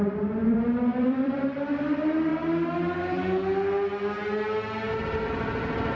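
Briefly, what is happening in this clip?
Honda CBR600 inline-four engine at full throttle on a chassis dynamometer during a power run.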